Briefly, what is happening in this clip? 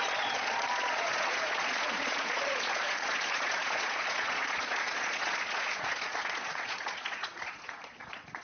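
Audience applauding, with scattered cheers.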